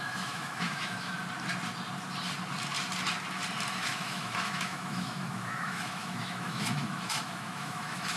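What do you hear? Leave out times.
Scattered soft rustles and small clicks of Bible pages being turned as the congregation looks for the passage, over a faint steady hum.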